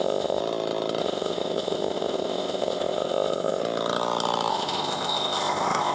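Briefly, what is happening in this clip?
Small two-stroke petrol chainsaw running steadily to warm up its engine.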